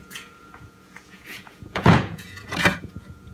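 Objects being handled on a workbench: light rustling and small knocks, then one heavy wooden thunk about halfway through and a lighter knock under a second later.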